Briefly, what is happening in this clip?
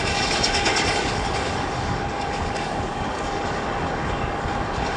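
Boeing 737-300 on final approach, heard from afar: its CFM56-3 jet engines give a steady rumble with a faint whine.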